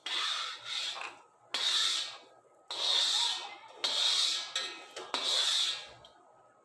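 A steel spoon scraping across the bottom of a metal kadhai five times, scooping out fried cashews and almonds. Each scrape is a rasping stroke a little under a second long.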